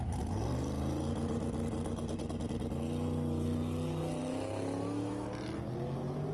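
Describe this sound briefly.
Dodge Charger Hellcat Redeye's supercharged 6.2-litre HEMI V8 revving at a drag strip.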